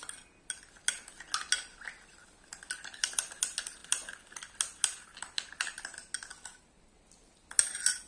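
Steel spoon stirring salt into water in a bowl, clinking and scraping against the bowl's side and bottom in an irregular run of light clicks, with brief pauses. The salt is being dissolved to make brine.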